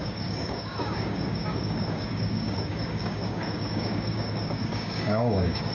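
Insects chirring steadily: a high-pitched, rapidly pulsing trill. A man's voice comes in briefly near the end.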